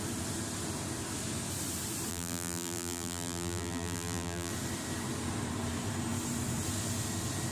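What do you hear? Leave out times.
Rubber profile extrusion and vulcanization line running steadily: a continuous hiss over a low machine hum.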